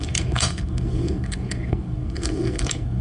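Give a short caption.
Diabetic blood-lancing pen clicking: about a dozen sharp, separate clicks at uneven intervals as it is cocked and fired against the forearm to prick the skin and draw blood.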